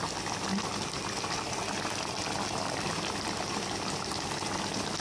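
Thick sambal sauce with giant freshwater prawns simmering in a pan: steady bubbling with many small pops.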